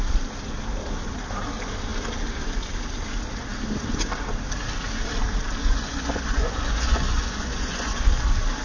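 Water from a hose spraying steadily onto an elephant's hide and splashing onto wet paving, with a low rumble and two louder low bumps, one just after the start and one near the end.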